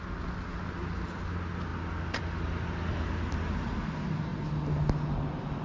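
A car's engine running close by, its low hum shifting higher about three and a half seconds in, with a couple of brief clicks.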